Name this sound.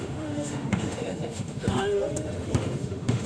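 basketball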